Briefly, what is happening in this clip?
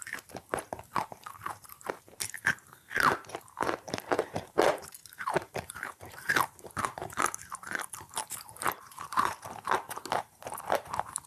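Edible chalk coated in wet clay paste being bitten and chewed: a quick, irregular run of sharp crunches as the chalk breaks in the mouth.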